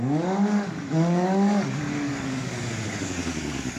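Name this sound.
motorcycle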